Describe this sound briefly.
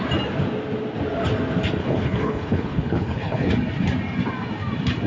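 Passenger train running along the track, a dense steady rumble of wheels on rail with scattered clicks.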